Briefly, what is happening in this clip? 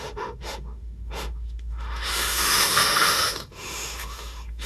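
A person slurping instant cup noodles.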